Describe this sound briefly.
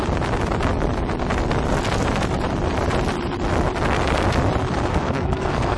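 Wind buffeting a helmet-mounted camera's microphone while riding a motorcycle, with the bike's engine running steadily underneath.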